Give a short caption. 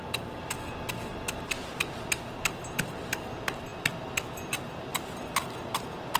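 Small metal hand cultivator scratching through dry compost and breaking up its clumps.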